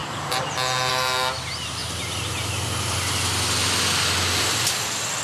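Scania semi-truck sounding its horn once, briefly, about half a second in, then its diesel engine and tyres rumbling as it drives past. Birds chirp in the background.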